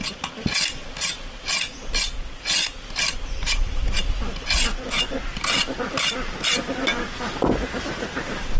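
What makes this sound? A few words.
knife scraping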